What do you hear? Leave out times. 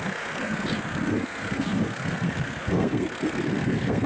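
Wind buffeting the microphone of a rider moving along on a bicycle, a loud, gusty rumble that rises and falls throughout.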